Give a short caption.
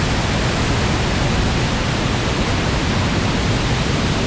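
Steady roar of a large river waterfall in high flow pouring into a pool.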